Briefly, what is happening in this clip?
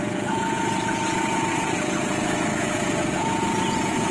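Level-crossing warning alarm sounding an alternating two-tone pattern.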